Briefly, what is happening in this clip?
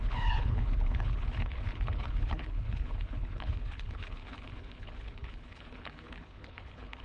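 Mountain bike rolling along a forest trail: tyre noise over dirt with many small clicks and rattles from the bike.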